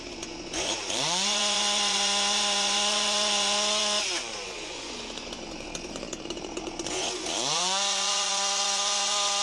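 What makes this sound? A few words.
chainsaw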